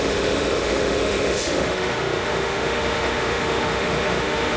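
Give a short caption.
Pressure washer's gas engine running steadily.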